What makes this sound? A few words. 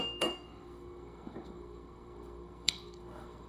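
glass clink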